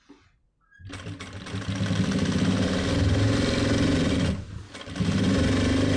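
Jack industrial sewing machine stitching along the edge of a shirt, in two runs of a few seconds each with a brief stop between and a third starting near the end.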